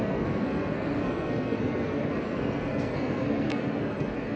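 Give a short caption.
Steady rumble inside an R160A New York subway car as the train runs along the platform into the station.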